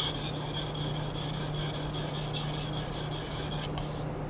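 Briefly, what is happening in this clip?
Steel kitchen knife blade scraping back and forth on a wet 1000-grit whetstone in quick, even strokes.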